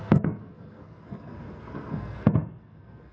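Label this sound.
fireworks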